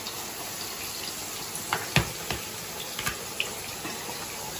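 Chicken kebab pieces deep-frying in hot oil in a kadai: a steady sizzle with a few sharp pops and crackles, the loudest about two seconds in.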